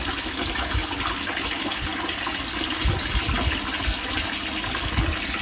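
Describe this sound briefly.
A thin stream of water splashing steadily into a water-filled plastic tank, with a few soft low knocks here and there.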